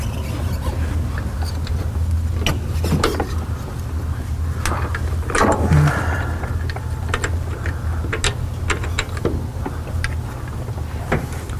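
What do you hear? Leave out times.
Scattered metallic clicks and clinks of hand tools and hardware on a steel track bar under a pickup as it is fitted.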